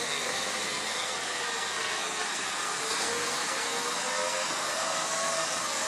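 Very big truck driving off under engine power: a steady running noise with a whining tone that wavers up and down in pitch.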